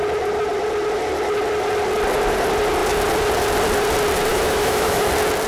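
Starship SN9 prototype's three Raptor rocket engines firing at liftoff: a loud, steady rush of engine noise that grows fuller about two seconds in.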